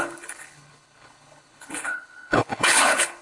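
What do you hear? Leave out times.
Metal spatula scraping and clinking against a wok while stirring and scooping braised meat and sauce, in three separate strokes.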